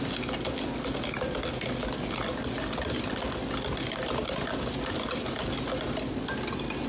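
Wire whisk stirring waffle batter in a glass bowl: a quick, uneven run of light clicks and taps as the wires hit the glass, with a soft wet sound of the batter.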